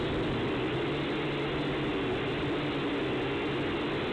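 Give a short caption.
Syma X5C-1 quadcopter's small brushed motors and propellers buzzing steadily at close range, heard through its own onboard camera, the pitch wavering up and down as the throttle shifts in flight.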